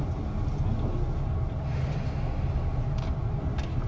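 Tobu 9000 series electric commuter train heard from inside the car: a steady low rumble with a few faint clicks.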